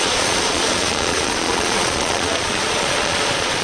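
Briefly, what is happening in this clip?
Steady rush of Pacific surf and wind on the microphone.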